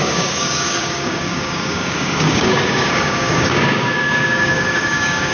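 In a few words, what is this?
forging hammer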